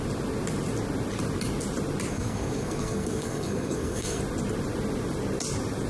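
Typing: a dozen or so soft, irregular key taps over a steady low background hum, with one sharper tap about five and a half seconds in.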